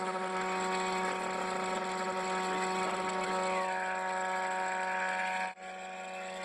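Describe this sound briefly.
Homemade miniature supercharged siren running: an electric motor belt-drives a pond-aerator air pump that blows air through a PVC chopper and stator, giving one steady loud tone with many overtones.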